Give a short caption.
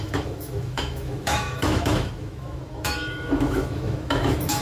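A metal spatula knocking and scraping against a stainless-steel kadhai while stirring grated-carrot halwa: a dozen or so irregular clinks, some ringing briefly.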